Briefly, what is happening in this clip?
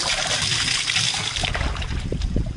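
A stream of water pouring and splashing onto a whole skinned buffalo carcass in a large metal pot, rinsing off its blood and dirt.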